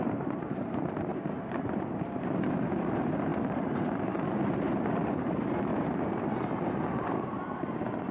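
Large aerial fireworks display: a dense, continuous run of bangs and crackling as many shells burst in quick succession.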